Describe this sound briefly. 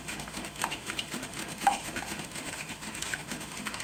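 Wire balloon whisk beating raw eggs and sugar in a glass bowl, its wires tapping the glass in a quick irregular run of light clicks over a soft swish. The eggs are being whisked until the sugar dissolves.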